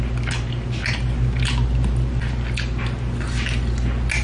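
A person chewing chicken close to the microphone, with irregular wet mouth clicks and lip smacks, over a steady low hum.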